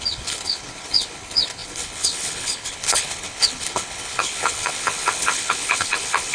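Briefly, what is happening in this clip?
Cleaver chopping raw pork into mince on a wooden chopping block.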